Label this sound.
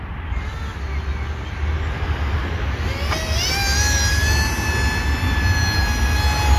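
RC paramotor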